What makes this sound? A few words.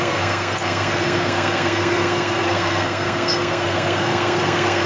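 tractor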